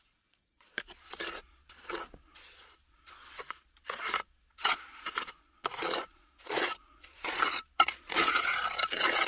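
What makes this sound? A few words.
trowel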